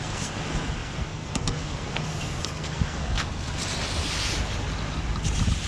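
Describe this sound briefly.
Wind buffeting the microphone over the wash of surf, with scattered soft knocks and scrapes from walking and handling gear on wet sand.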